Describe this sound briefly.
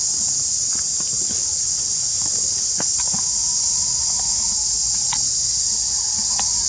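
Steady high-pitched drone of forest insects, with faint scattered ticks.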